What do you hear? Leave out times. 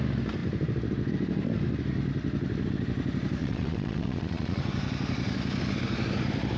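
Yamaha Tracer 7's 689 cc parallel-twin engine running through a DSX-10 aftermarket exhaust, heard on board.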